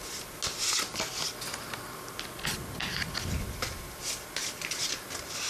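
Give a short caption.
Hands shuffling and flicking through a stack of small paper word cards and laying them down one by one: a run of quick dry paper clicks and rustles, with a few soft low bumps.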